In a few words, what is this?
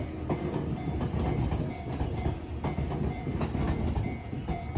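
level crossing bell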